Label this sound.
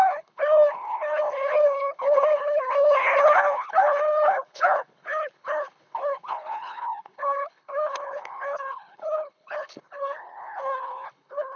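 hound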